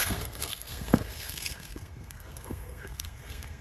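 Footsteps and rustling in dry leaves and dead plant stalks: a few sharp crunches in the first second or so, then faint scattered rustles.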